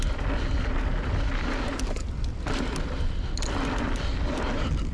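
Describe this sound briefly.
Mountain bike ridden fast over dirt jumps: wind buffeting the camera microphone in a steady low rumble, tyres rolling and scrubbing on packed dirt, and repeated sharp clicks and rattles from the bike over the jumps.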